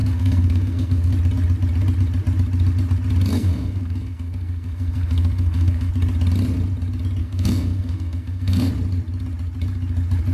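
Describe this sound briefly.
Benelli Patagonian Eagle 250's two-cylinder engine idling steadily, its carburettor idle screw turned up after it stalled at too low an idle.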